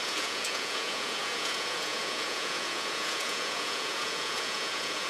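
Steady rushing of a food stall's exhaust blower drawing air through a large flexible duct above the fryer, with a few faint clicks.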